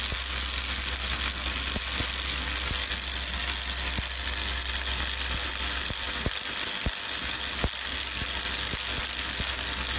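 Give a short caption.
Stick (shielded metal arc) welding: the electrode's arc crackles and sizzles steadily over a deep hum, with frequent sharp pops.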